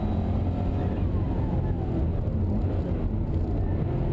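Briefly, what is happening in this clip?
Cabin sound of a 1988 RUF CTR 'Yellow Bird' at racing speed: its twin-turbocharged engine runs loud under hard load, its pitch climbing in repeated runs and dropping back at each gear change and lift.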